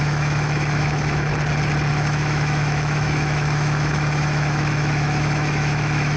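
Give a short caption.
Kawasaki EN500 Vulcan's parallel-twin engine running steadily at cruising speed, heard from the bike itself, with steady wind rush over it.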